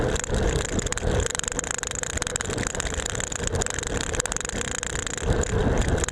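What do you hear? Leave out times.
A camera strapped to a road bike's seatpost rattling hard in its mount during a fast descent, with irregular knocks as the wheels hit bumps, over a steady rush of wind and tyre noise on rough asphalt.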